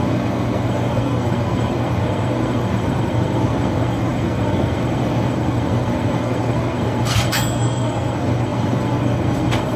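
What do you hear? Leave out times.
Pot of beef and onions in gyudon sauce simmering on a cooktop: a steady low hum and hiss, broken by a few sharp clicks.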